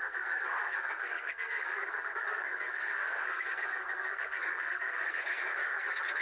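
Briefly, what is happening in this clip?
Marsh frogs (Pelophylax ridibundus) calling in a dense chorus, many males overlapping without a break, their calls running in laughing cascades.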